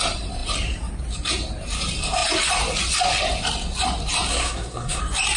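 Latex modelling balloon being twisted by hand, giving scattered short squeaks and creaks.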